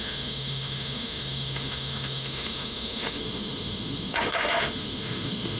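Camera being picked up and repositioned: a brief cluster of handling knocks and rattles a little past the middle, over a steady high hiss.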